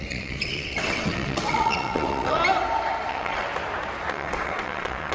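Badminton rally on an indoor court: sharp racket hits on the shuttlecock and shoes squeaking on the court mat, in a large hall. Voices call out about halfway through as the point ends.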